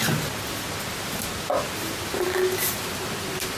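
A few light, separate knocks and clicks of hard plastic being handled: a PVC cement bottle and a PVC end cap being fitted onto a length of PVC pipe. The sharpest click comes a little under one and a half seconds in.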